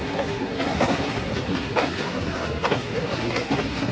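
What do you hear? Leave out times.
Moving passenger train on the Pakistan Railways Thall Express: a steady rumble with wheels clattering irregularly over the rail joints.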